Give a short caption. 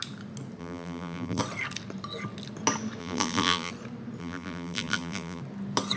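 A metal spoon clinking and scraping against ceramic bowls and a cup while eating, in irregular sharp clicks, sometimes several in quick succession.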